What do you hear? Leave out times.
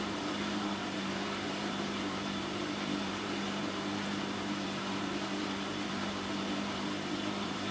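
Bosch Maxx 5 front-loading washing machine running, its drum turning the wet laundry with a steady motor hum and the swish of the load.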